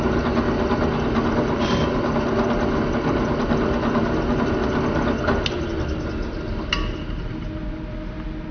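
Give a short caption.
Electric drill motor running steadily while a hole is bored into a wooden blank, with a few sharp clicks.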